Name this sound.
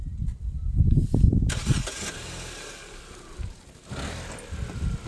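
car engine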